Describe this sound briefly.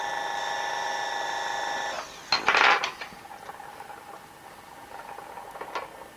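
Watchmaker's lathe running with a steady whine while a graver turns the balance staff.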